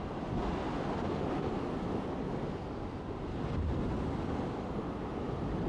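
Steady wash of sea waves against the quay mixed with wind noise on the microphone, with a brief low bump about three and a half seconds in.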